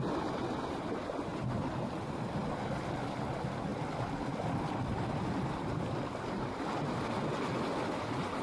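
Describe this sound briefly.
Sea waves breaking and washing over rocks.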